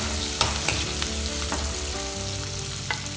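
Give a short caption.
Onion sizzling in hot cooking oil in a pan, with sharp clicks as a utensil knocks against the pan while it is stirred.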